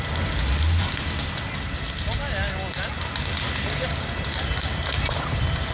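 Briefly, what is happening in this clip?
A burning thatched roof crackling and popping with many sharp snaps, over a steady low rumble.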